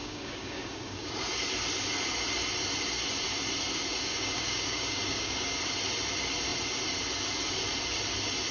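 Hot air rework station blowing a steady hiss that comes on about a second in, heating an iPhone 7 logic board to desolder the shorted amplifier chip.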